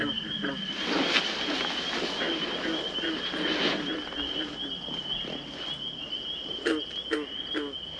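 Barred owl calling in runs of short, hooked hoots, a few per second, over a steady high-pitched insect trill. A rough rushing noise rises from about one to four seconds in.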